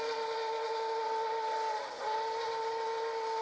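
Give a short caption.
Formula 1 car engine running at a steady high-pitched idle.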